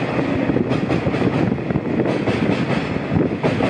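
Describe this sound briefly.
JR Freight DF200 diesel-electric locomotive passing close by.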